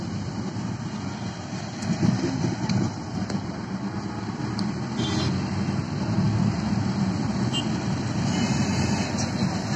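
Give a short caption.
Steady engine hum and road noise heard from inside a moving car's cabin, with the sound of surrounding traffic.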